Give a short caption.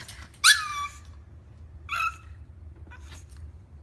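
Pug puppy giving short, high-pitched yips and small barks, about a dozen, irregularly spaced and some in quick pairs, over a steady low hum.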